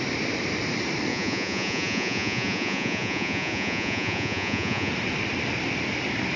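Brown floodwater pouring over a long low weir and churning through the rocks below it: steady rushing water with no breaks.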